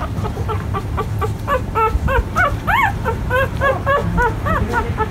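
Five-day-old Labrador Retriever puppies squeaking while they nurse: a quick run of short, high, rising-and-falling squeaks, several a second, as the litter jostles for teats. The loudest squeak comes a little past two and a half seconds in.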